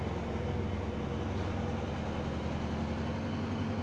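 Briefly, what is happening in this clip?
Passenger coaches of a Thai express train rolling past the platform: a steady low rumble of wheels on rails that slowly eases off.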